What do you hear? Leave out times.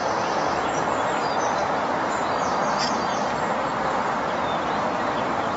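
Distant jet engine noise of an Airbus A321-231's IAE V2500 turbofans on the takeoff roll.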